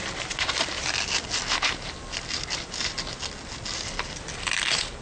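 Sandpaper scraping lightly against the flattened end of a cut-off nail, faint scratchy rubbing with a few small clicks and a brief louder rasp about four and a half seconds in.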